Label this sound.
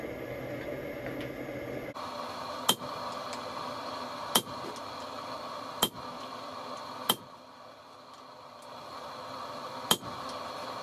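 hammer on anvil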